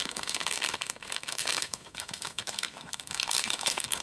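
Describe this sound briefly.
Plastic packaging crinkling and tearing as it is opened by hand.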